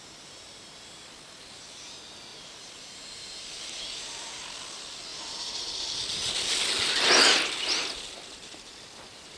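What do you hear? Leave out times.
Electric radio-controlled buggies driving through snow: a hissing rush of motors and tyres churning snow.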